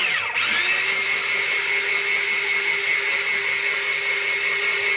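Electric rotary drum grater's motor spinning up to speed in the first second, then running with a steady whine while its drum shreds a carrot pushed down the feed chute.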